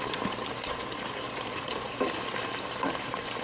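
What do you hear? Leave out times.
A wooden spoon stirs flowers in a pot of hot melted coconut butter, with a steady faint sizzle and a few light knocks of the spoon against the pot.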